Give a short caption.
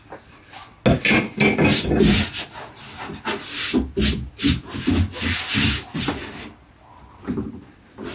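Parts and packaging being handled: irregular bursts of rubbing and scraping.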